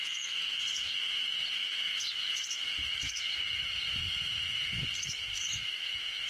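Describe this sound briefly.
A steady, dense insect chorus with a high buzzing drone, and many short, high bird chirps scattered over it.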